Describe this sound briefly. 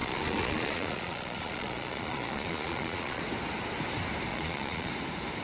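Steady surf washing onto a beach, with wind on the microphone.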